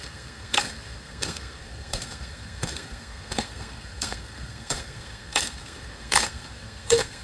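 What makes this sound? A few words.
impacts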